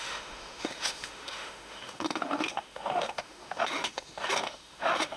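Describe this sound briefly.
A foil-lined coffee bag crinkling in a run of short rustles as it is handled and folded shut.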